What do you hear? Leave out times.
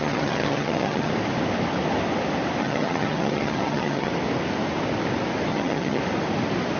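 Small creek cascade running over rocks: a steady rush of water.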